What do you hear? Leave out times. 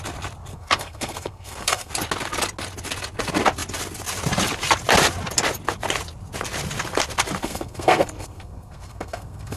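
A backpack being packed and strapped up by hand: fabric rustling and shifting, with irregular sharp clicks and knocks from straps, buckles and gear going in.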